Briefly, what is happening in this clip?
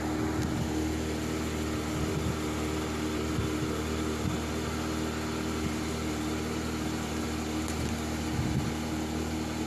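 Small boat engine running steadily at a constant pitch as the boat moves along the channel, with a few faint knocks.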